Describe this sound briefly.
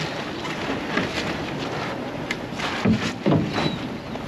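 Scrap wooden boards being shifted by hand in a dumpster, knocking against each other and the bin: a few sharp knocks.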